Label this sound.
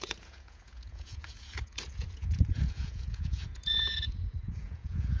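metal detector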